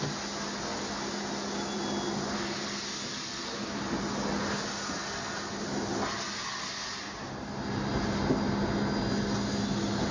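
Steady hiss and rush of steam in the cab of KA 942, an oil-fired New Zealand Railways Ka class steam locomotive, shunting, with a steady hum underneath. About eight seconds in it grows a little louder and deeper.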